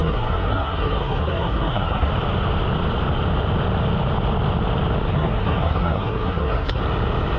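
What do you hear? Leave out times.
Single-cylinder four-stroke engine of a 13 hp rental kart, running continuously under way and heard from on board. It is a loud, dense drone that holds steady with no clear revving up or down.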